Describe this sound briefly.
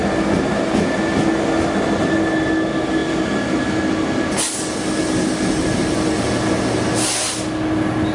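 A loaded train of freight hopper wagons rolls past.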